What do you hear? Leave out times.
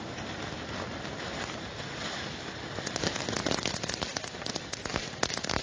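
Pyrotechnic spark fountain hissing and crackling densely as it burns.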